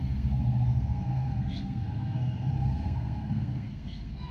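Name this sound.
vehicle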